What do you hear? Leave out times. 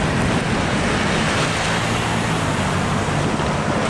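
Road traffic crossing the railroad tracks on wet pavement.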